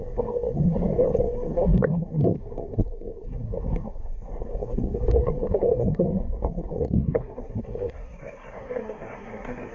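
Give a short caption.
Muffled sound from an underwater camera: water gurgling with irregular low bumps against the housing.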